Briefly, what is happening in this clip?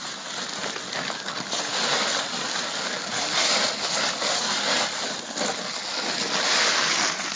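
Crushed glass shards being scraped and scooped by a gloved hand from a glass crusher's outlet into a woven plastic sack: gritty clinking and scraping with the sack crinkling. It grows louder.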